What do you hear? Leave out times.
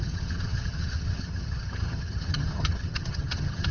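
Wind buffeting the microphone of a skier's camera in motion, a steady low rumble, with the hiss of skis running over packed snow.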